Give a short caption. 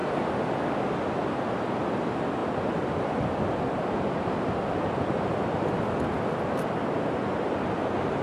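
Ocean surf breaking just offshore and washing up the shore, a steady rushing sound.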